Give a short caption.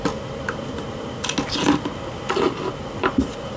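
Small plastic toiletry containers being handled and set down on a shelf.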